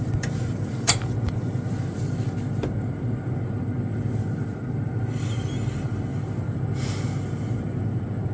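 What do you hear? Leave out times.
Old Vaillant combi boiler switched on but not firing: a steady low hum with a few sharp clicks.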